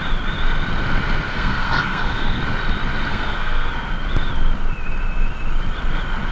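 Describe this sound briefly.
Electric trike's motor whining under power.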